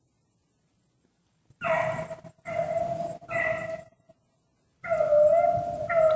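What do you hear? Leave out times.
Hunting hounds baying as they run a rabbit: a series of drawn-out bawls in short bursts. After a pause.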